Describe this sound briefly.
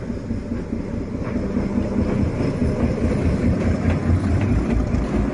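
D12E diesel-electric locomotive running with a train, its engine hum steady under the noise of the wagons on the rails.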